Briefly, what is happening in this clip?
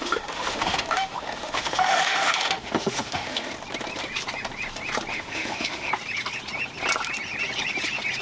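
A flock of domestic ducks calling, with a long run of quick repeated calls through most of it.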